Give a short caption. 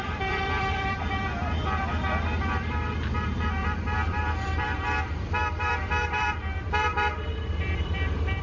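Scattered clicks and knocks of wrench work on transmission bolts.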